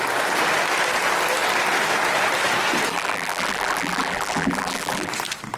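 Audience applauding steadily, dying away near the end, with a single thump about four and a half seconds in.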